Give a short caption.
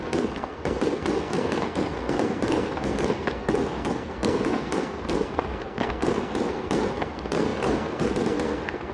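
Fireworks display with aerial shells bursting into crackling stars over ground fountains: a dense, unbroken crackle of rapid small pops.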